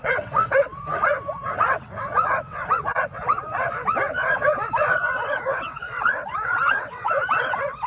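A hitched team of Alaskan husky sled dogs yipping and barking in a dense chorus of many overlapping voices, with no let-up: the excited clamour of dogs eager to run at the start line.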